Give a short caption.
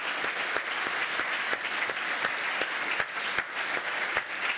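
Audience applauding.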